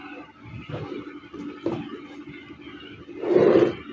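Pencil and plastic set square working on drawing paper: faint scratches and small taps, then a louder scraping stroke of about half a second near the end as a line is drawn along the set square.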